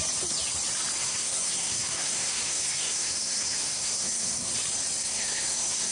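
Dusk forest ambience: a steady, high-pitched insect chorus of crickets, with a few short falling bird calls over it.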